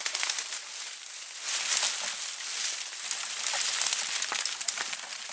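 Leaves and twigs rustling and crackling, with many small irregular clicks, as someone pushes on foot through dense undergrowth.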